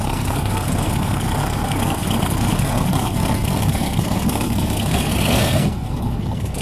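Inboard engine of an antique mahogany runabout running slowly at idle. A broad rush of noise swells over it and cuts off sharply about six seconds in.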